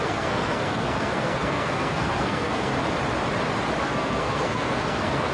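Flowing river water making a steady, even rush with no breaks.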